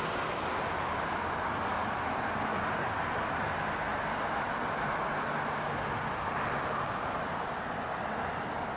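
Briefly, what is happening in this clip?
Boeing 737-700 jet engines running loud and steady at close range, with a strong low hum under the jet noise.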